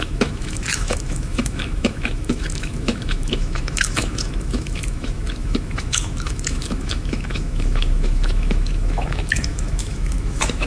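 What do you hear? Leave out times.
Close-up mouth sounds of someone chewing soft cheesy noodles topped with crunchy Takis crumbs: quiet, wet chewing with scattered small crunches and clicks throughout.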